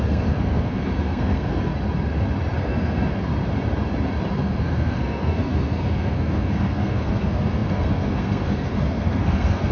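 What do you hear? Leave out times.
Loaded ore cars of a freight train rolling past: a steady rumble of steel wheels on the rails with wheel clatter, heaviest in the low end and unchanged throughout.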